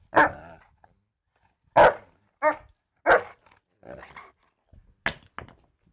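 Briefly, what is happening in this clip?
A young Newfoundland dog barking in play.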